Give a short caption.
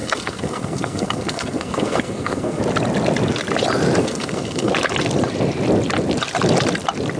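Wet tidal-flat mud squelching and sloshing as a person works through it on hands and knees, with many small sharp pops and clicks over a steady rush of wind on the microphone.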